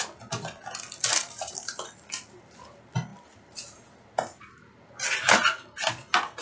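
Trading card packs being pulled out of a cardboard hobby box and handled: a string of irregular crinkles, rustles and light clacks, busiest a little past halfway.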